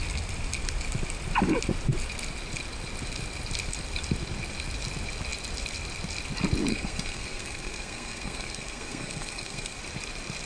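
Underwater ambience picked up by a camera in its housing while swimming over a seagrass bed: a steady low water rumble with a faint steady hiss and scattered faint clicks. Two brief water sounds stand out, about one and a half and six and a half seconds in.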